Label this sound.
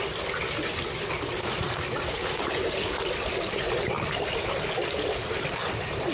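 pond water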